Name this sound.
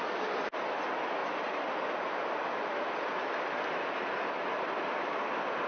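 jet engine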